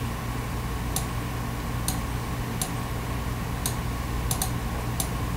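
Computer mouse button clicks: about seven faint, sharp clicks at irregular intervals, a pair close together near the middle, over a steady low hum.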